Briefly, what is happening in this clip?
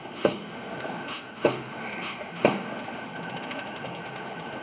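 Eggbot egg-drawing plotter at work: its stepper motors hum steadily as they turn the egg and move the pen.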